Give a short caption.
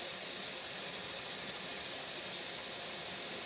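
Lego V4 vacuum engine running on suction from a household vacuum cleaner: a steady rush of air under a high, unchanging whine.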